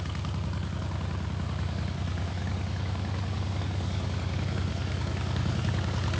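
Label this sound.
motorcycle engine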